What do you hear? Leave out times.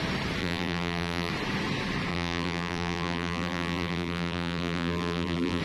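Steady city road traffic noise: motorbikes and cars passing.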